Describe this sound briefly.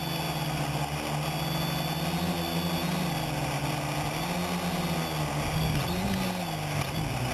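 Quadcopter's electric motors and propellers buzzing, heard close up from the camera on the craft, with a steady high whine above the drone. The pitch sags and rises again several times.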